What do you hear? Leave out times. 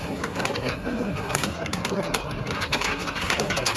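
Wrapping paper crinkling and crackling as it is folded tightly around a gift box, with voices murmuring in the background.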